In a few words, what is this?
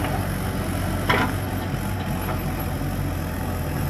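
backhoe loader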